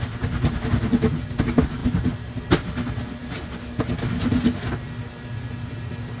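Wet, soapy cloth scrubbed back and forth on a ribbed metal washboard: an uneven rasping with sharp clicks and knocks. The scrubbing stops about five seconds in, leaving a steady low hum.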